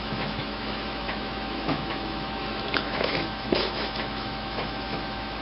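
A few faint, irregular light clicks and taps of bamboo double-pointed knitting needles being handled, over quiet room tone.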